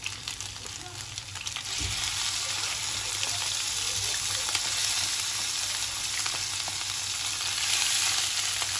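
Ground masala paste sizzling as it fries in hot oil in a pan around chicken drumsticks, the sizzle growing louder about one and a half seconds in, with light scraping and stirring from a wooden spatula.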